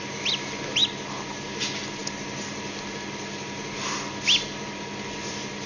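Khaki Campbell duckling peeping from inside its partly opened egg: three short, high peeps, each rising then falling, the last about four seconds in. A few faint clicks as fingers pick at the eggshell, over a steady low hum.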